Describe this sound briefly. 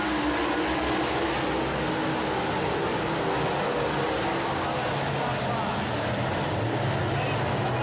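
A field of dirt super late model race cars with V8 engines running around the track, loud and continuous, their engine pitch rising and falling as the cars accelerate and pass.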